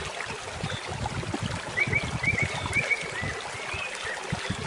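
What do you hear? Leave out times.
A bird calling again and again in quick runs of high repeated notes, about six bouts, over a steady outdoor hiss.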